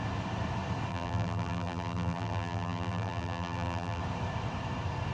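Intercity passenger train running along the track, heard from inside its last carriage: a steady rumble and hiss of wheels on rails, with a few faint steady tones above it.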